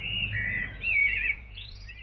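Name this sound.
bird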